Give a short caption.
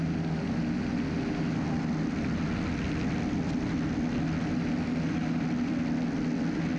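Light aircraft's propeller engine heard from a camera mounted on the aircraft, a loud steady drone during the climb just after takeoff.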